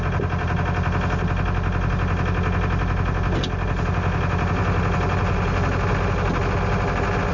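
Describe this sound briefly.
A sailboat's engine running steadily, a constant drone.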